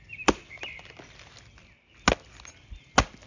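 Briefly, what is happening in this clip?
A knife chopping into the tough rind of an unripe jackfruit.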